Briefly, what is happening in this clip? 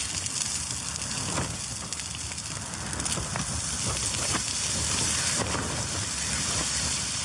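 Storm wind gusting and buffeting a tent.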